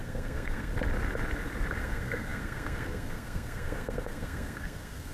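Mountain bike rolling over a rough dirt and gravel track, with a low wind rumble on the bike-mounted camera's microphone. Scattered rattles and knocks come from the bike over bumps, a cluster of sharper knocks about three and a half seconds in.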